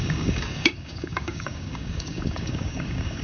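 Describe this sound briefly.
A pot of asam pedas (spicy-sour fish stew) simmering on a portable gas stove while pieces of grouper are added and stirred with a wooden spatula. There is bubbling, and the spatula knocks against the pot now and then.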